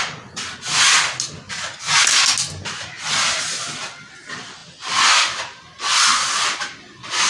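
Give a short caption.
Freshly pasted wallpaper being smoothed onto a wall.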